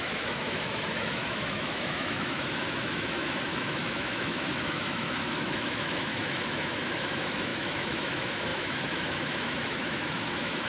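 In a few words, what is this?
stream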